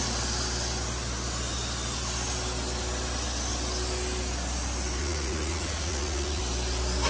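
Plasma cutter cutting through welded steel plate: a steady, loud hiss of the cutting arc and air, over a steady low hum. A couple of faint clicks come near the end.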